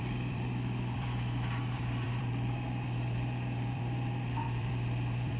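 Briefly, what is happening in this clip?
Kubota U25-3 mini excavator's three-cylinder diesel running steadily while the hydraulics work the boom, arm and slew.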